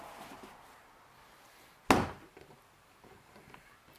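A single sharp knock about two seconds in, with a brief ring after it.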